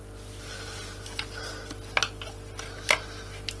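Plastic wiring cover being pulled off the yoke of a Dyson DC25 vacuum cleaner: a few sharp clicks of plastic parts working loose, over a steady low hum.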